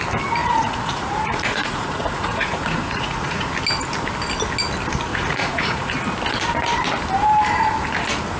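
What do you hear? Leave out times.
Several cats eating dry kibble from ceramic bowls: irregular crunching and chewing, with sharp clicks scattered through.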